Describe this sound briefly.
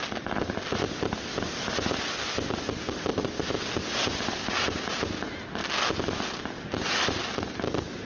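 Consumer firework cakes firing in a rapid, unbroken barrage.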